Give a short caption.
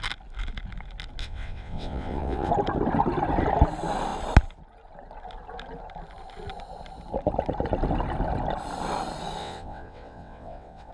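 Scuba diver breathing through a regulator underwater.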